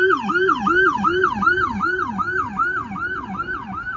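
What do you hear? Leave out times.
A fire engine's engine runs heavily as it pulls out. After a break, an emergency pickup truck's siren yelps fast and steadily.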